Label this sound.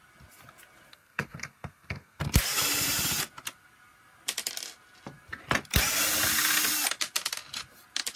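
cordless drill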